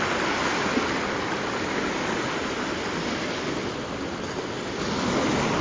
Recording of the sea during one hour on the Kora Karola beach. It's high tide. Waves are big and strong. Shingle are rolling every wave.